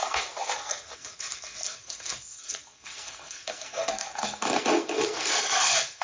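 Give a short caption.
Bubble wrap and plastic wrapping rustling and crinkling as it is pulled open and off, with scattered clicks.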